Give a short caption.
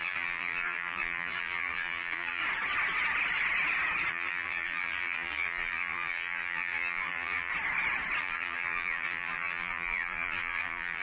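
A large flock of birds calling all at once at night, a steady dense din of many overlapping cries with no pause.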